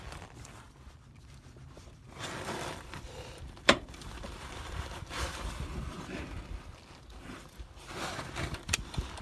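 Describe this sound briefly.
Hand tools working on the steel lower suspension arm's bolts: sockets, a ratchet and a breaker bar. Scattered sharp metallic clinks and knocks come over shuffling and handling noise.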